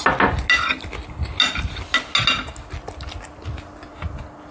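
Metal forks and spoons clinking and scraping against ceramic plates and bowls: a run of sharp clinks in the first two and a half seconds, then quieter.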